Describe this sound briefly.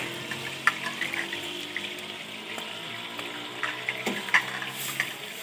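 Chapli kebabs deep-frying in a wide wok of hot oil.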